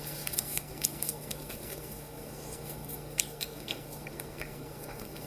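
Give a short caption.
Playing cards being handled on a tabletop: scattered light clicks and snaps as cards are picked up, flicked and laid down, over a steady low hum.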